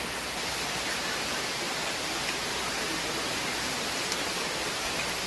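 Heavy rain falling steadily: an even, unbroken hiss of rain, with a faint tick or two of drops.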